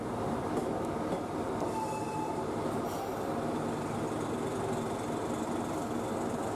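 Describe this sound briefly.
A KiHa 110 series diesel railcar pulling into a station platform: its diesel engine runs steadily under the wheel and rail noise as it rolls past and slows to a stop.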